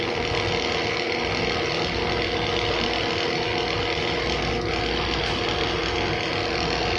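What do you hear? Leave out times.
Electric pet grooming clippers running steadily as they shave a small dog's coat, an even motor hum without a break.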